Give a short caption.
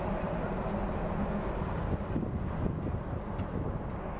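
Steady low rumble and hum of a river cruise ship's engines while it is under way.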